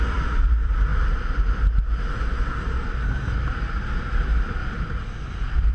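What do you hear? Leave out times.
Steady wind rush buffeting an action camera's microphone while skiing downhill, with skis sliding over groomed snow.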